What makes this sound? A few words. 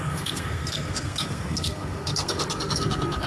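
sprinkler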